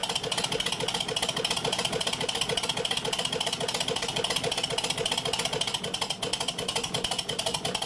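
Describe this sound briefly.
Miniature steam locomotive's motion running fast on compressed air, with a rapid, continuous exhaust beat and mechanical clatter as it drives the axle pump during a water-pumping test.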